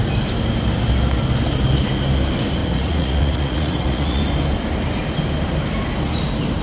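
Steady high-pitched insect buzzing, several thin unbroken tones from insects in the trees, over a low rumble that eases a little about halfway through.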